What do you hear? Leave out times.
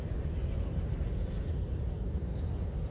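Freight train of hopper cars rolling across a steel girder bridge: a steady, deep rumble of wheels on the rails.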